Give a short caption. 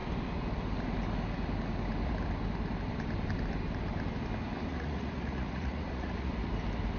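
A Venice Translohr rubber-tyred tram standing at a stop, running with a steady low rumble and hum.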